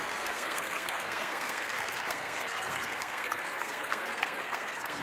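Applause: many hands clapping in a steady, even clatter.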